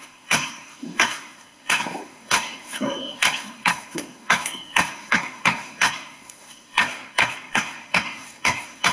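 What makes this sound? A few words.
hatchet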